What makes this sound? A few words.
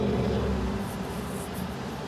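vehicle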